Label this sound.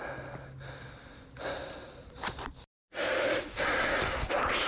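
breathing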